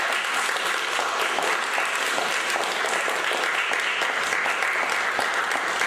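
Audience applauding: many people clapping at once in a dense, steady round of applause that holds at an even level and begins to fade near the end.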